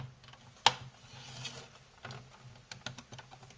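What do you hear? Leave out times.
Irregular plastic clicks, taps and light scraping as a flat metal pry tool works along the seam of a PlayStation 4 power supply's plastic case to release its clips, with a dozen or so louder sharp clicks scattered through.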